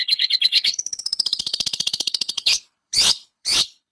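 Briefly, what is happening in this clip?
Long-tailed shrike singing.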